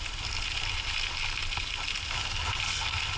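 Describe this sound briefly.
Dog-drawn kick scooter rolling along a track: a steady crackling hiss of wheels on the ground, with a constant low wind rumble on the microphone.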